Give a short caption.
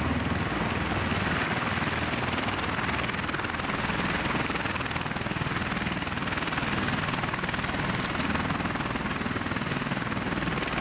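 MV-22B Osprey tiltrotors taxiing in helicopter mode, their proprotors and Rolls-Royce AE1107C turboshaft engines running with a steady, heavy rotor noise, blended with other rotorcraft running on the flight line.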